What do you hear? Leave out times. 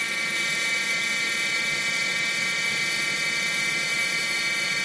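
MIG welding steel box section in about six short bursts of arc crackle with brief gaps.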